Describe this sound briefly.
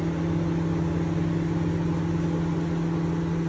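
Steady electric hum of a running kitchen appliance motor, even and unchanging.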